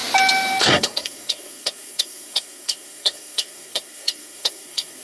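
A car horn gives a short honk, then a loud thump about a second in. After it comes the steady clicking of the car's indicator relay, about three ticks a second, heard inside the cabin.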